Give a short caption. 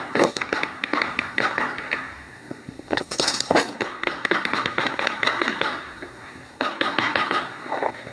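Paintball markers firing rapid strings of sharp pops.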